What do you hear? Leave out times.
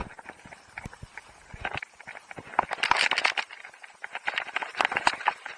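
Skis on hard snow: irregular clacks and knocks.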